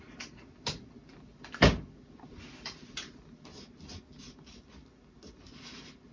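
Scattered light clicks and knocks in a quiet room, the loudest a single knock about one and a half seconds in.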